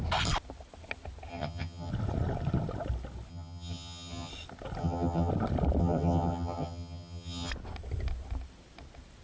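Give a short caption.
Scuba diver breathing through a regulator, heard underwater.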